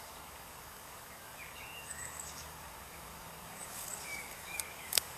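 Low, steady rumble of a distant 2M62UM diesel locomotive's engines as it pulls away with a freight train, with small birds chirping over it. One sharp click near the end.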